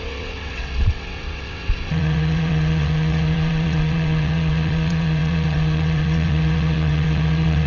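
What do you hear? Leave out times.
Small outboard motor on an inflatable dinghy running steadily.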